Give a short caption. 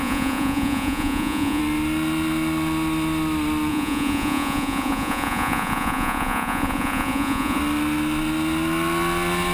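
Sport motorcycle engine running hard on a racetrack, its note climbing and sinking over long stretches.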